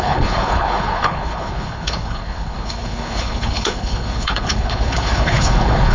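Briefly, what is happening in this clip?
Socket and long bar worked on the lower suspension arm nuts of a VW Golf Mk4: scattered metallic clicks and knocks of the tool on the fastener.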